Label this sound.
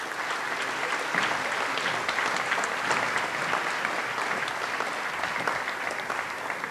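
applause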